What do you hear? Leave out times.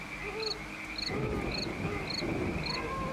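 Night ambience.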